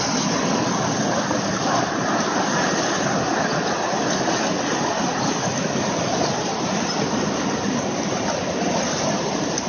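Steady rush of choppy harbour water and wind around a moving boat.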